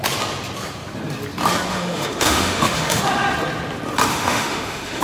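Badminton rackets striking a shuttlecock back and forth in a doubles rally: about five sharp cracks, unevenly spaced, over faint background voices.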